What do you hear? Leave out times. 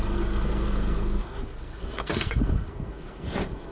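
Car engine idling steadily, with a few sharp clicks as a pull-tab tin of cat food is opened.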